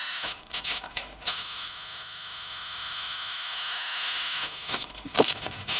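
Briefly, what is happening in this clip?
Cordless drill boring holes in a steel trailer frame.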